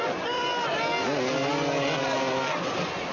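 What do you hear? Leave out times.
Motoball motorcycle engines revving as the riders chase the ball, their pitch rising and falling.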